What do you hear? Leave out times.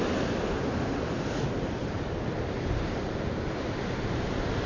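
Sea surf breaking and washing against a rocky shore, a steady rushing noise.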